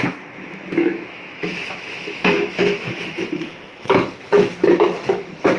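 Plastic jars with slotted lids knocking against each other and a plastic bag rustling as the jars are dropped into it, in a series of irregular clacks.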